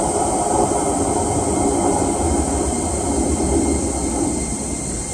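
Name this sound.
train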